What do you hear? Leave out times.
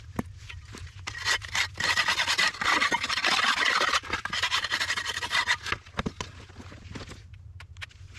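Hand trowel scraping and smoothing wet concrete on a footing: scattered scrapes and taps.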